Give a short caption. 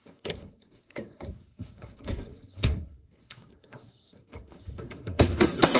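Sheet-metal front access panel of a Carrier gas furnace being unlatched and lifted off.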